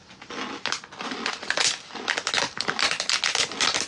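A mouthful of crunchy baked Gouda cheese snacks being chewed, with the snack bag crinkling in the hand. It comes as a rapid, irregular run of crunches and crackles that starts about a second in and grows louder.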